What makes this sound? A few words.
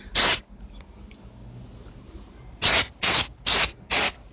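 spray paint can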